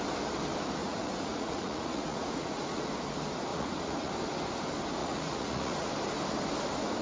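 Steady rushing noise of an Airbus A330-300's Rolls-Royce Trent 700 jet engines at low power as it flares to land, heard from afar with no distinct tone.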